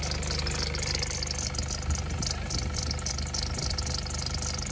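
Nissan Navara's engine idling steadily, its drive belt and fan spinning, heard close over the open engine bay.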